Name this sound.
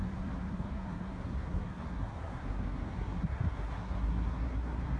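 bus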